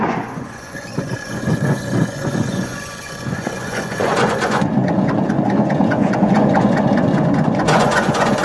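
Rapid small clicks and rattles of a camp stove being handled and readied for lighting, with fabric rustling, busier from about halfway through.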